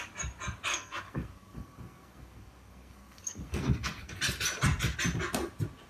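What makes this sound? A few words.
dog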